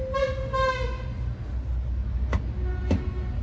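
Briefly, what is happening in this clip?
Road traffic rumbling steadily.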